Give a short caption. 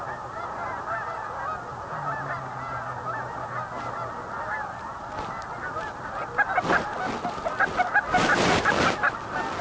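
A large flock of geese honking at a distance, many calls overlapping into a steady chorus.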